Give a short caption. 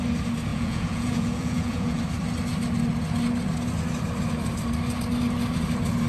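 Self-propelled forage harvester chopping standing corn for silage, with a semi truck running alongside under its spout.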